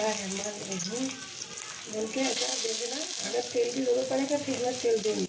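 Stuffed bitter gourds sizzling in oil on a hot flat iron tawa as they are laid down one by one, with a voice talking under the sizzle.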